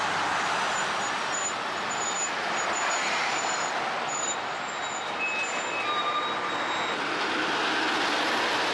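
Semi-trucks with loaded flatbed trailers passing close by in heavy road traffic: a steady mix of tyre and diesel engine noise, with a few brief faint squeaks about halfway through.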